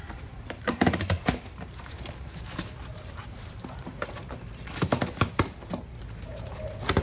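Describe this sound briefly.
Plastic wrapping and packing straps being pulled and cut off a shipping crate by hand: sharp crackles and snaps in short, irregular clusters.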